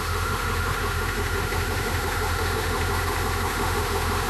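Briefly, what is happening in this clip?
VEVOR 4500 psi portable PCP compressor and its cooling fans running steadily under load, pumping air into an air rifle's reservoir as it nears its 250 bar fill.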